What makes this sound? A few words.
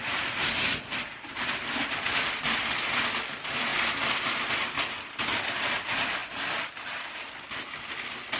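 paper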